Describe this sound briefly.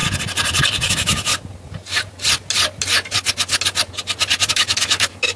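Hand filing with a flat steel file on a forged screwdriver tip held in a bench vise, dressing the tip to shape.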